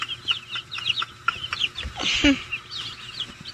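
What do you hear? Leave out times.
A flock of day-old broiler chicks peeping constantly, many short high chirps overlapping.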